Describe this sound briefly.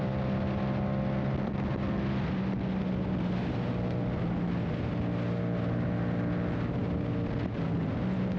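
Motorcycle engines and exhausts running under steady engine tones, with pitch climbing several times as the throttle is opened.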